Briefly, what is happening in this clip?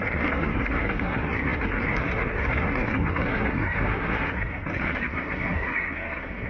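Wind rushing over the camera's microphone while a Rocky Mountain Thunderbolt mountain bike rolls fast down a dirt trail, its tyres running on the dirt.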